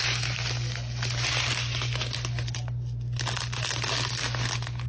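A strip of clear plastic diamond-painting drill bags crinkling as it is handled and turned in the hands, a crackly rustle with a couple of short pauses.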